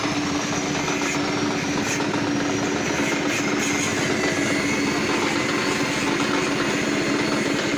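Small stationary petrol engine running steadily at working speed, belt-driving a dry-soybean dehulling machine. The two blend into one loud, even mechanical drone with a steady hum and a thin high whine.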